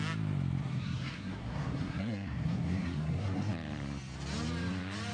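Motocross dirt bike engines revving hard, the pitch rising and falling again and again as the throttle is worked.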